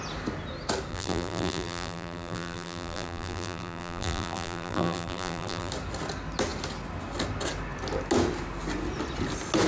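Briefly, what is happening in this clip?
Box cutter slicing packing tape along the seams of a large cardboard carton, with scattered knocks and scrapes of the cardboard being handled.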